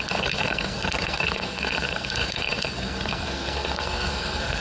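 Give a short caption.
Polaris four-wheeler driving over a rocky dirt trail: its engine runs under constant rattling and clattering from the body and loose parts jolting over the bumps.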